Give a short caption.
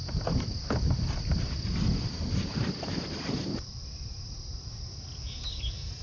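Marsh insects trilling steadily at a single high pitch.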